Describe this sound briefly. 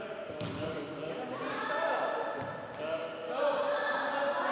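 A basketball bouncing on a hardwood gym floor during play, with players' voices calling out across the court, in the echo of a large gym.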